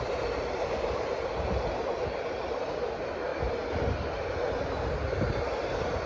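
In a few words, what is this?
steam train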